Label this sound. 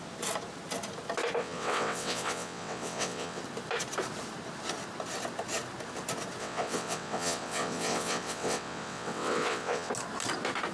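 hand handling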